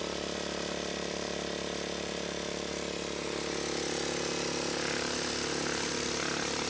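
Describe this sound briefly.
Tecumseh 4.5 HP single-cylinder four-stroke small engine running steadily, fed through a GEET fuel processor on a mix given as about 75% water and 25% gasoline.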